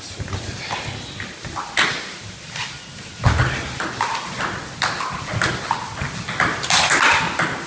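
Table tennis rally: the ball clicking off the bats and bouncing on the table in an irregular back-and-forth, the hits coming quicker near the end.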